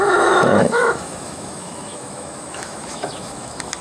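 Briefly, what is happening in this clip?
A chicken calling.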